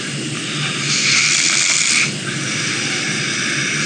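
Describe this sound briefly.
A sleeping man snoring through his nose.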